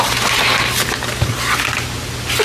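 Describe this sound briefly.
Paper rustling with small clicks and taps as craft papers are pressed flat and a plastic glue bottle is picked up on a work table.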